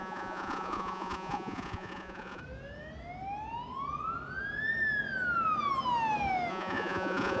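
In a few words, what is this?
fire truck siren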